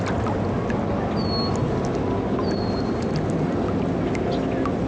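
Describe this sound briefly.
Water lapping steadily against a small boat's hull.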